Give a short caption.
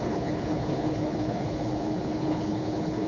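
Steady running noise of an NSB Class 74 electric multiple unit heard from inside the passenger cabin: an even rumble of wheels and air with a steady hum over it.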